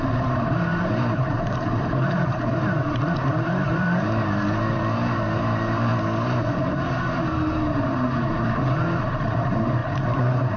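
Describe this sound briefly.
Dirt-track super saloon's V8 engine heard from inside the car, revs rising and falling over and over as it laps the dirt oval.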